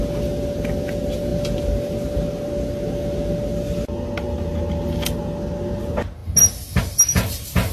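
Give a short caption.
A steady hum with a constant whine, with a few faint clicks as an HDMI plug is pushed into a 3D-printed hose adapter.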